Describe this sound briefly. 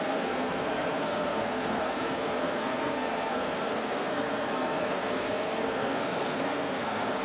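Sun E10000 server cabinet's cooling fans running: a loud, steady whirring rush with a faint hum in it, unchanging throughout.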